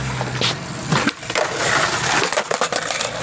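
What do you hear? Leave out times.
Skateboard rolling on concrete.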